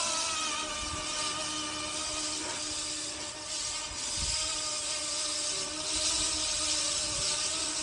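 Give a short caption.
Electric RC helicopter's motor and rotors whining steadily, the pitch wavering slightly, with wind gusts buffeting the microphone.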